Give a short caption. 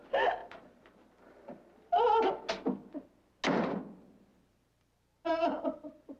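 A woman moaning and crying out in pain after being beaten.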